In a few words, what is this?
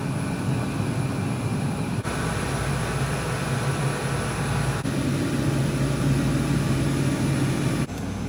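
room hum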